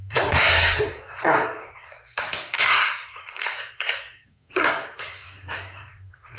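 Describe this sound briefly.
Shell of a cooked crab being cracked and broken apart by hand: a string of sharp cracks and crunches.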